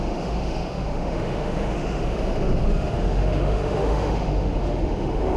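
Cabin noise of a moving car: the 2015 Renault Sandero 1.6's engine running, with a steady low road rumble.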